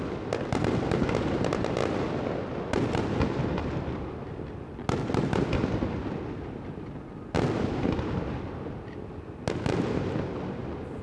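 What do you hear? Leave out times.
Fireworks display.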